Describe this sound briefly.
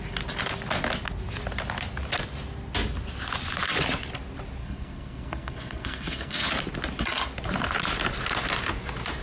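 A paper bid envelope being torn open and the papers inside pulled out and handled: irregular crinkling, tearing and rustling.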